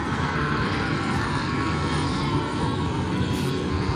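Steady aircraft engine noise, an even rushing with a faint low hum and no change in level.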